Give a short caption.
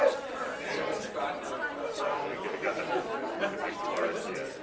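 Several people chatting at once, an indistinct murmur of overlapping voices.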